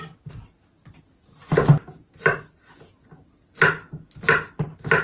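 Kitchen knife slicing through a courgette and hitting a wooden chopping board: five sharp cuts, two about two seconds in, then a short pause and three more in steady succession.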